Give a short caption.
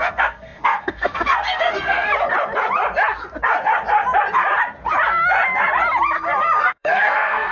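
Several dogs barking over one another, a dense run of sharp, high-pitched barks.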